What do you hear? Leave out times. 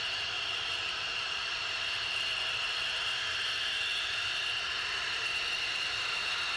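Loud F-16 fighter jet engine sound: a steady high-pitched whine with a strong constant tone over a rushing noise, holding level without a clear rise or fade.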